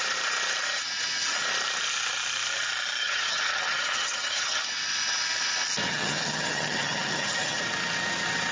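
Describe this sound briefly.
Belt sander running, with the cleaver's wooden handle scales and steel tang pressed against the abrasive belt to grind them flush.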